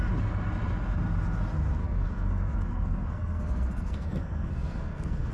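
Domestic cat purring close up, a steady low rumble, with a short meow right at the start.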